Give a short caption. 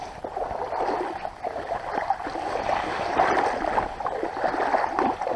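Rustling and uneven footsteps of someone pushing through wet grass and brush at the water's edge.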